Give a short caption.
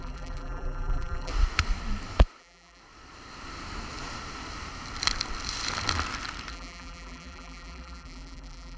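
Whitewater rapids rushing close to the microphone of a kayak-mounted camera.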